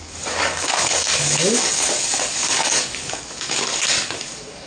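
Plastic bag of pine nuts crinkling as it is handled and poured, with a sharp knock about four seconds in.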